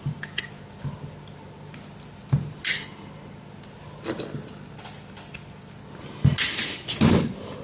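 Needle-nose pliers clicking and tapping on the small metal mounting collars of a USB connector as they are bent straight: scattered light clicks, with a sharper click about three seconds in and a few louder knocks and clicks near the end.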